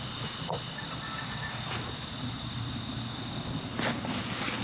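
Crickets chirping in a steady, continuous trill, with one sharp click about half a second in.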